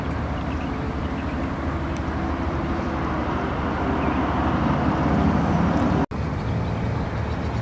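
Steady vehicle noise: a low engine and road rumble that grows slightly louder, cuts out for an instant about six seconds in, then carries on.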